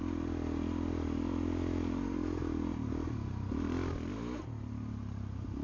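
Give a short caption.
Suzuki DR-Z400 dirt bike's single-cylinder four-stroke engine running off-road, its pitch rising and falling with the throttle.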